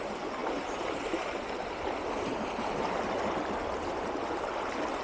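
River water flowing steadily, an even, unbroken sound of running water.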